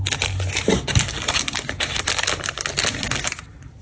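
Small clear plastic zip bag holding a metal miniature crinkling as it is handled between the fingers: rapid, irregular crackles that stop briefly just before the end.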